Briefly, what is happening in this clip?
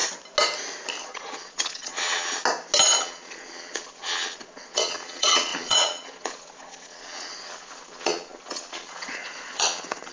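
Metal knife and fork clinking and scraping against a ceramic plate as pancakes are cut up and eaten quickly, with chewing between the strokes.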